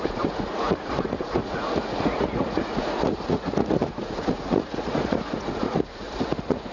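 Road and wind noise from inside a moving car, with many irregular light taps and knocks throughout.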